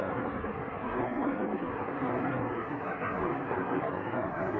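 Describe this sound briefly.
The JF-17 Thunder fighter's single Klimov RD-93 turbofan, running loud and steady as the jet flies its display manoeuvres.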